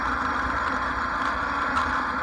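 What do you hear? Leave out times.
Lawn mower engine running steadily while mowing.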